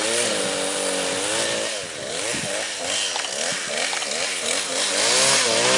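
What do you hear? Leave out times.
Two-stroke chainsaw running.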